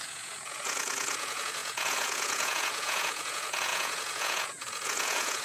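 Nestling songbirds begging in the nest: a dense, high, rasping chatter that goes on unbroken with a few brief dips.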